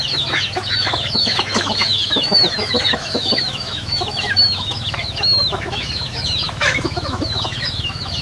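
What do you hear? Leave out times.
A flock of chickens calling: a dense, continuous chorus of short, high, falling peeps with some lower clucks mixed in, over a faint low hum.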